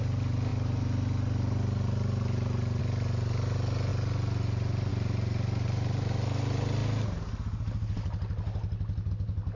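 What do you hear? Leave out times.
Quad bike (ATV) engine held at steady revs under load while pushing through deep water on a flooded track, with a heavy rush of churned water.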